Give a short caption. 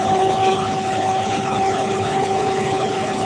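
Bus engine and road noise heard from inside the driver's cab while driving, with a steady whine running through it.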